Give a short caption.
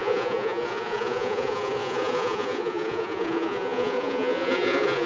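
A field of 600cc micro sprint car engines racing together, a dense high-revving drone that keeps wavering up and down in pitch as the cars lap the dirt oval.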